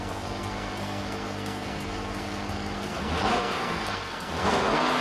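Stock exhaust of a Toyota 86's flat-four engine idling steadily, then revved twice, the pitch rising and falling with each blip.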